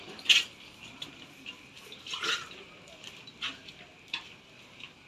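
A few scattered light knocks and scuffs over a faint steady hiss, the first the loudest, as of someone moving about a kitchen.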